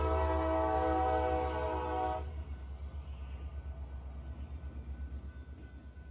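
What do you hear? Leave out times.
A diesel-electric freight locomotive approaches and passes.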